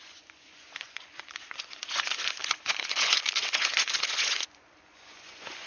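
Clear plastic bag crinkling as hands work it, building to its loudest about one and a half seconds in and stopping abruptly near the middle. A fainter stretch of crinkling follows.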